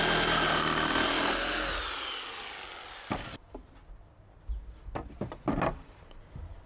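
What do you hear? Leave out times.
A few light knocks of wood being handled.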